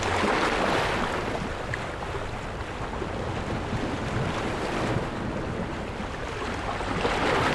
wave sound
Captation : ZOOM H6
27 July 2022, 20:30